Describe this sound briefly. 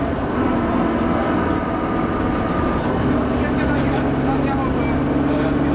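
Diesel engine of a Leyland Titan double-decker bus heard from the lower saloon while the bus is under way.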